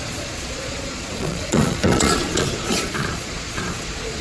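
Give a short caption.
Almond-filled pastries frying in a pan of hot oil with a steady sizzle, while a metal slotted spatula clinks against the honey pot and metal colander several times as pastries are lifted out and set down to drain.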